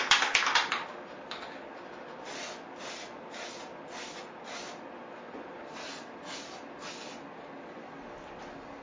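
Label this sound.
spray paint can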